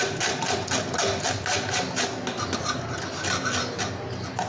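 Steel spoon scraping and pressing wet mango pulp through a stainless steel mesh strainer: a run of irregular rasping strokes that thin out after about halfway.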